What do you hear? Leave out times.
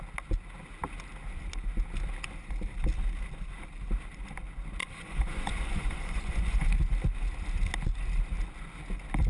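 Mountain bike riding fast down a loose gravel and dirt trail, heard from a camera on the rider: a constant low wind rumble on the microphone mixed with the rattle of tyres over stones and scattered sharp clicks and knocks from the bike.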